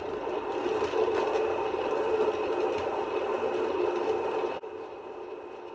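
Motor of a paint spinner whirring steadily as it spins a small tile of wet poured acrylic. The hum builds a little and then drops abruptly to a quieter whir about four and a half seconds in.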